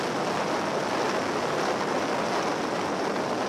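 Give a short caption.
Steady wind and road noise on the on-board microphone of a Yamaha XT1200Z Super Ténéré motorcycle riding at road speed, with its engine running underneath.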